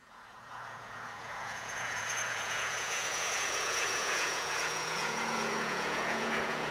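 Jet aircraft noise swelling in over about two seconds and then holding steady, with a high whine that slowly falls in pitch.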